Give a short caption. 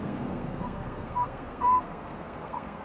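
Oriental scops owl calling.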